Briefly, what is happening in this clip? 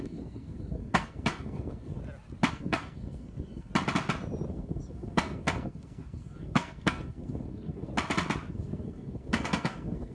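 Military side drum beating a marching cadence: sharp strokes at uneven spacing, some in quick pairs, all the way through. A steady low rumble of wind on the microphone lies underneath.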